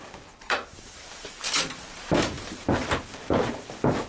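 Footsteps going down a stairway: a couple of scattered knocks, then steady steps a little over half a second apart from about halfway through.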